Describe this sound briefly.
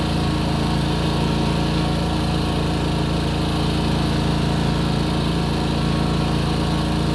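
Riding lawn mower's engine running steadily at a constant speed, heard from the operator's seat.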